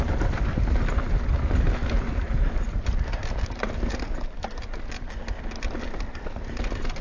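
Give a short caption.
Mountain bike ridden at speed: heavy wind buffeting on the microphone over the rolling of the tyres on the trail.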